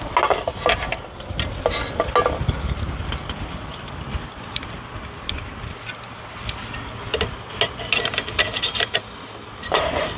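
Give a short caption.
Small metal clicks and clinks of a Jetboil-style backpacking stove being put together by hand: the burner is screwed onto a fuel canister and a brass pot-support ring is fitted onto the burner. The clicks come scattered.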